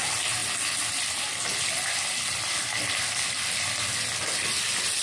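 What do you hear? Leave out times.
Chopped onions and roasted gram dal sizzling in hot coconut oil in a non-stick pan as the onions wilt.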